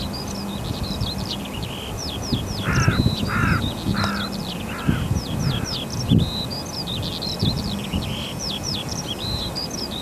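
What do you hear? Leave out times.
Songbirds chirping and trilling throughout.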